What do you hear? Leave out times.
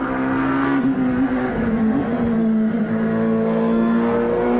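Judd V8 engine of a Ligier JS P2 LMP2 prototype heard from the cockpit under hard acceleration, its pitch climbing and dropping in steps at the upshifts.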